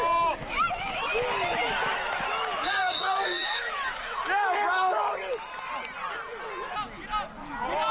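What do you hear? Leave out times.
Many overlapping shouting voices of players, coaches and onlookers at a football game, with no clear words.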